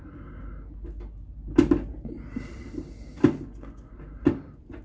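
Fingers pushing wire terminals onto a small plastic connector block: light rustling handling noise with three sharp plastic clicks or taps.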